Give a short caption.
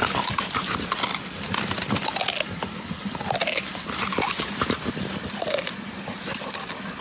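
A dog biting and gnawing on sugarcane stalks: irregular crunching and cracking of the cane, with rustling of dry leaves.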